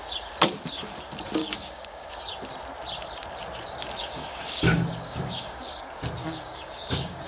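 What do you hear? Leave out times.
Small birds chirping steadily in the yard, broken by a few sudden knocks and thumps.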